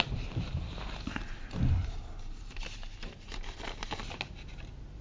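Handling noise of paper and bedclothes rustling, with scattered light clicks and a soft low thump about one and a half seconds in, over a steady low room hum; the rustling stops a little before the end.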